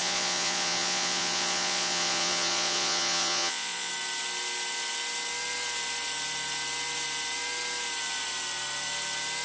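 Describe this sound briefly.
Homemade electric-motor disc sander running with a steady hum.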